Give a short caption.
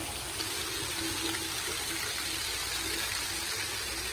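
Jets of a ground-level splash fountain rising from floor grates and splashing steadily onto wet paving, with a steady low rumble underneath.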